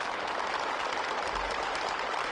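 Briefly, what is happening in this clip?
Theatre audience applauding a live opera performance at its close.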